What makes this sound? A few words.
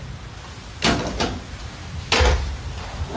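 knocks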